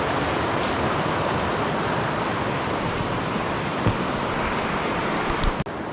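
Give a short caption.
Mountain stream rushing over boulders, a steady noise of running water.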